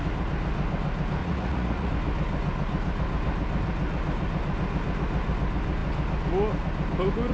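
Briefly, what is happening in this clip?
Small fishing boat's engine running steadily at low speed, a constant low rumble.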